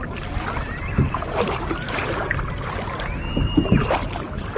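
Small waves lapping and slapping against a kayak's plastic hull, with many little irregular splashes and clicks of water.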